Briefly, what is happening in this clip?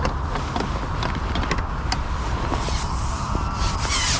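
Rustling and scraping with scattered clicks, the sound of gear being handled, over a steady low rumble of wind on the microphone.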